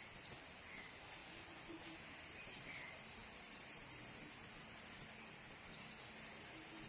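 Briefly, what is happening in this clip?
Steady high-pitched chorus of insects, unbroken throughout, with a few faint short calls in between.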